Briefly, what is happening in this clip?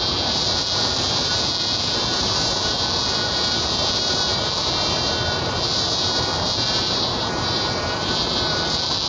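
Mason bees buzzing at each other: a continuous high-pitched insect buzz that holds steady, wavering a little in strength.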